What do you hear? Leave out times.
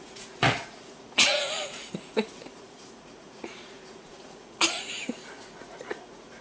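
Two large dogs jostling on a padded dog bed: scattered thumps and rustles of paws and body against the bed and blanket.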